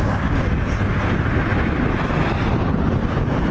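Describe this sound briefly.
Cars driving past on the road: a steady rush of tyre and engine noise mixed with wind on the microphone.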